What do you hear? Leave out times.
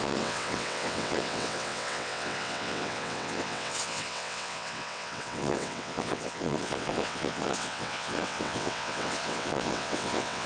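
Diesel engine of a semi-crawler tractor running steadily as it drives off across a field, with a rear-mounted levee-building machine attached, and scattered clanks throughout.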